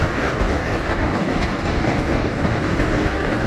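Steady rush of wind over the microphone of a motorcycle riding at highway speed, with the engine and tyre noise running underneath.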